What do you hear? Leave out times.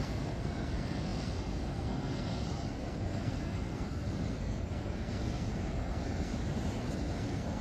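Freight train cars rolling past close by as two freight trains meet: a steady loud rumble of steel wheels on rail.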